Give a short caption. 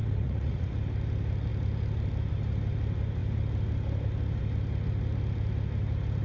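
Semi truck's diesel engine idling steadily, a constant low hum heard from inside the cab.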